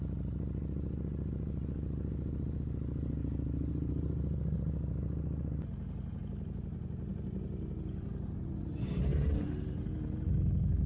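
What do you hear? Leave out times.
Motorcycle engine running steadily under way, with a steady low drone.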